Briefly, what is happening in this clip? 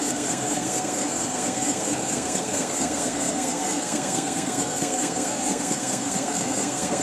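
Printing press machinery running steadily, a continuous mechanical sound with a fast, even rhythm.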